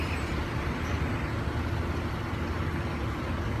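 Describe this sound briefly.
A KiHa 75 diesel railcar's engine idling steadily.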